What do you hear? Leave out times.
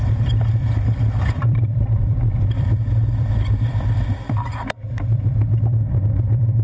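Steady, loud low rumble of wind and road vibration picked up through a handlebar-mounted GoPro Hero 2 housing on a bicycle riding on wet pavement.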